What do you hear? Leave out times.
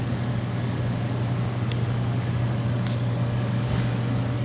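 Steady low hum of a shop's room tone.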